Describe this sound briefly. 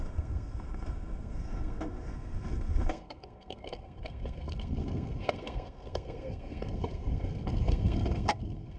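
Downhill mountain bike running fast down a dirt trail: tyre noise on the dirt, with scattered sharp clicks and rattles from the bike.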